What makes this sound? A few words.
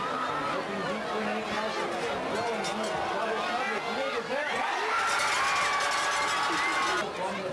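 crowd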